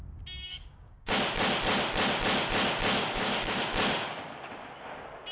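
A shot timer beeps to start, then an AR-15-type carbine fires ten rapid shots in about three seconds, roughly three shots a second, with the echo fading after the last one. The timer beeps again near the end, marking the 5-second par time.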